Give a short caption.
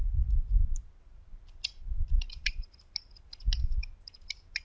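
Computer keyboard keystrokes: a scattered run of quick, sharp key clicks.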